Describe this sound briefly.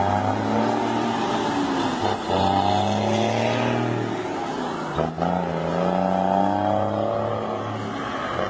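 Heavy diesel truck engine with a straight-through open exhaust, pulling away and climbing through the gears.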